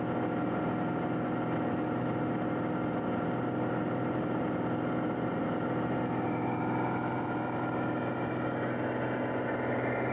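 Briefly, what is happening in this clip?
Steady drone of a light aircraft's piston engine and propeller heard from inside the cabin in flight, the engine running at about 2470 rpm, with airflow noise over it.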